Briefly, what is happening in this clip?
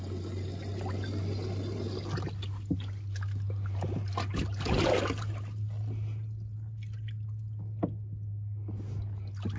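Water splashing and trickling in a bass boat's livewell, with several sharper splashes.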